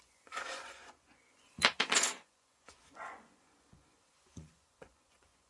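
Small hard tools and parts being handled on a workbench: a brief rustle, then a cluster of sharp knocks and clatter about one and a half seconds in, followed by scattered light clicks and taps.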